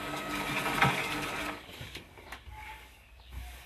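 Industrial sewing machine running steadily as it stitches shirt fabric, stopping a little under two seconds in; after that only a few faint small sounds.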